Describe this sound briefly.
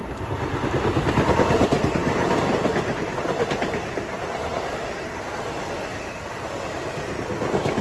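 Long Island Rail Road electric multiple-unit commuter train passing through at speed, its wheels clattering over the rail joints.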